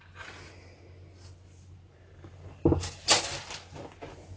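Handling noise from plastic model-kit sprues: a quick cluster of sharp knocks and rattles about three seconds in, as the grey plastic parts frames are put down, then one more knock near the end.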